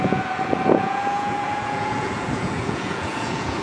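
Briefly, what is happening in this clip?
PKP Intercity Stadler FLIRT electric multiple unit on the move: its traction motors give a steady whine that climbs slowly in pitch as it gathers speed, over the rumble of wheels on the track.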